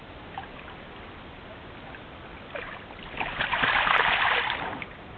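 Black bear moving through a shallow pond, the water sloshing and splashing around it in a burst of about two seconds past the middle, over a faint steady hiss.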